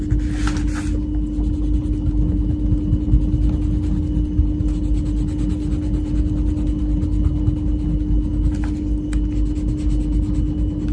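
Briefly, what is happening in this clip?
Wax crayon rubbing and scratching across a colouring-book page.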